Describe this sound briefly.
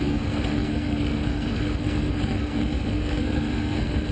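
Onboard sound of a Porsche 917K's air-cooled flat-12 racing engine running at a steady pitch.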